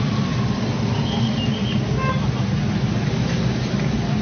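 Loud steady rumble of road traffic, mixed with chicken pieces deep-frying in a large wok of bubbling oil.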